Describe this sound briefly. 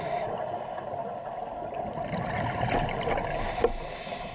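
Scuba regulator breathing underwater.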